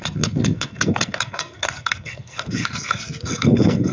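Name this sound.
utensil in bowl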